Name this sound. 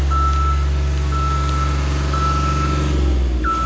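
backup beeper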